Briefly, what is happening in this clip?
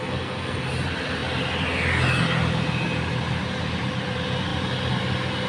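Diesel engine of a Mercedes-Benz tank-container truck labouring uphill, growing steadily louder as it approaches.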